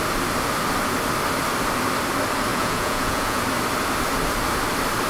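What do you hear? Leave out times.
Steady rushing of a large cooling fan in a dyno cell, with a car sitting on the rollers between power runs.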